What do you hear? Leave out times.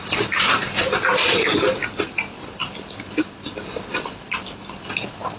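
A person chewing soft bread with fried egg close to a clip-on microphone.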